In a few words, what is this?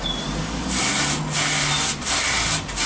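brush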